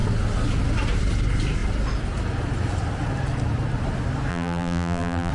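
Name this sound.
traffic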